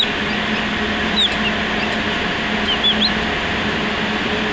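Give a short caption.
Newly hatched chicks giving scattered short, high peeps, about ten of them, over the steady fan-like hum and hiss of the hatcher.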